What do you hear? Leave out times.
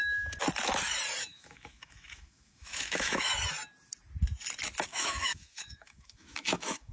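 Knife chopping vegetables on a wooden cutting board.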